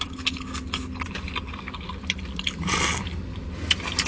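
A person chewing gravy-dipped french fries, with many small wet mouth clicks and a short breathy rush of noise about three seconds in.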